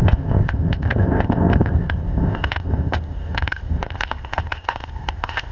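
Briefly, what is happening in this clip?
Mountain bike rolling down a gravel forest trail: tyres crunching over stones and the bike rattling with constant sharp clicks, while wind rushes over the microphone.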